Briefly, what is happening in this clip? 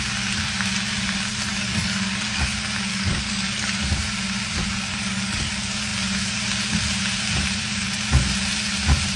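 Shredded cabbage and onions sizzling steadily in olive oil in a skillet while being tossed with tongs, which clack against the pan at irregular moments.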